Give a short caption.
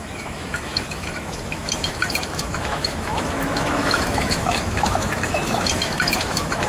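Water dripping.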